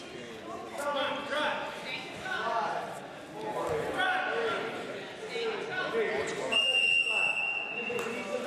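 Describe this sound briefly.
Coaches and spectators shouting during a wrestling bout in a gym.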